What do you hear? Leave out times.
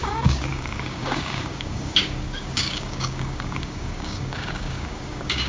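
Young kitten purring faintly, with a few soft clicks and taps mixed in.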